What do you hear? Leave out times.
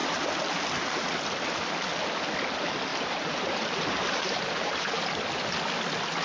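Shallow, rocky jungle stream running over stones, a steady rush of water.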